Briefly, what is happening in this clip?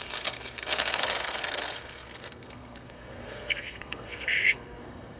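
Parts being handled on a workbench.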